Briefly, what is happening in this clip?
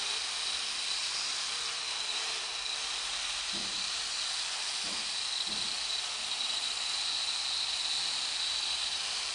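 Handheld angle grinder with a sanding disc running against a cast-metal sculpture.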